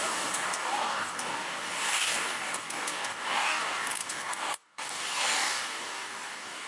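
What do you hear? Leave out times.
Road and traffic noise heard from inside a moving car in town traffic, swelling several times as oncoming vehicles pass.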